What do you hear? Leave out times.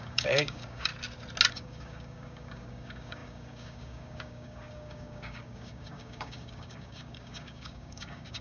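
Hard plastic droid part and small brass standoffs clicking and tapping as they are handled.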